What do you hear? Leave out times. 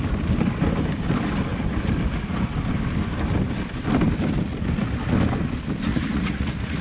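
Steady rushing noise of a husky-drawn dog sled gliding over packed snow, with wind buffeting the microphone.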